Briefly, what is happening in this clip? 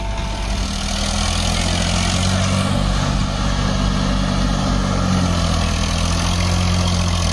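Massey Ferguson tractor's diesel engine running under load as it pulls a loaded trailer through mud, growing louder as it approaches.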